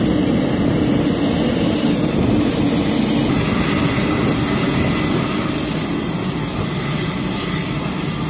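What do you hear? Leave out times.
Steady aircraft engine noise on an airfield ramp, a continuous dense rush with no breaks.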